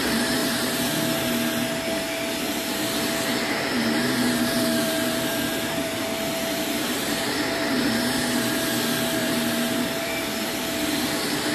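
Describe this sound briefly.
Shark upright vacuum cleaner running steadily while it is pushed back and forth over a thick rug.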